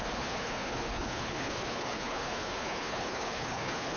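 Steady, even rush of heavy rain and floodwater.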